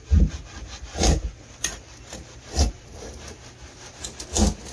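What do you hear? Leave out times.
Hand file scraping across a carved softwood piece in short, irregular strokes, often in small clusters with pauses between.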